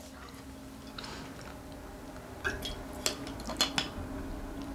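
A few light clicks and taps from a metal water bottle's screw cap being handled and screwed on, clustered about two and a half to four seconds in, over a faint steady hum.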